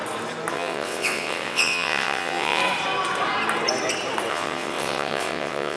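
Table tennis balls clicking off tables and bats, over a background of people's voices, with a few short high squeaks.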